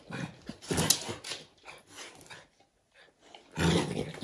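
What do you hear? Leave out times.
American bully dogs play-growling in short, repeated bursts while tugging on a rope toy.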